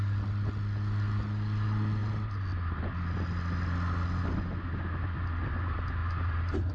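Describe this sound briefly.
Renault Super 5 GTS four-cylinder engine heard from behind the car through its exhaust, with the intermediate silencer removed and replaced by a plain tube. The engine note rises slowly as the car pulls.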